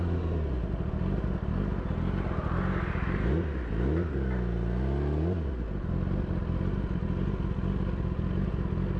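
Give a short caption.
Kawasaki ZX-10R sport bike's inline-four engine running under way, with wind noise on the microphone.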